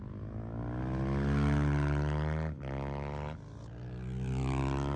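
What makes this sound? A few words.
motorcycle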